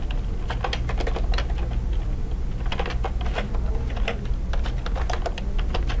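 Typing on a computer keyboard: irregular keystrokes in quick runs with short pauses between them.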